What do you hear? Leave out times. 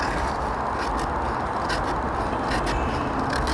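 Knife carving thin curls down a stick of dry wood to make a feather stick for kindling.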